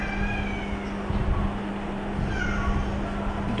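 Two drawn-out animal cries in the background, each falling in pitch, one at the start and one about two and a half seconds in, over a steady low hum.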